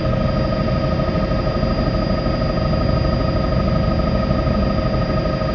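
Steady drone of a news helicopter heard from inside the cabin, with several constant whining tones over an even rushing noise.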